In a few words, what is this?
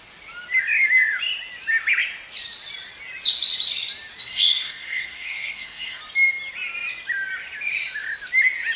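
bird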